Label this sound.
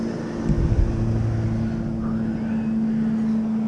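hum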